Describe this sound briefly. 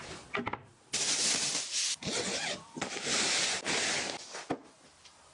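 Zipper drawn along a fabric quilt storage bag, with fabric rustling and handling clicks.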